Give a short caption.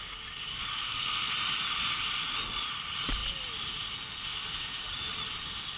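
Skis hissing and scraping over groomed snow.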